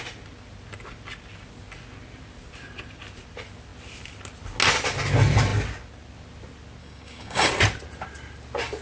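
Handling noise from plastic model-kit sprues and sprue cutters being moved and set down on a cutting mat. A sharp click about four and a half seconds in is followed by about a second of rustling and scraping, and a shorter rustle with clicks comes near the end.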